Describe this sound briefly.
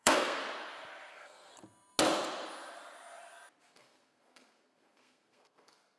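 A steady mechanical hum.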